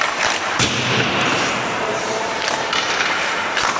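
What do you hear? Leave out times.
Ice hockey practice on a rink: skate blades scraping across the ice, with many sharp cracks of pucks and sticks hitting scattered throughout.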